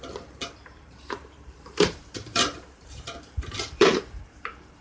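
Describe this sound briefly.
A plastic countertop blender handled by small hands, unplugged so the motor is silent: irregular clunks and clatters of the jar knocking and twisting against its base.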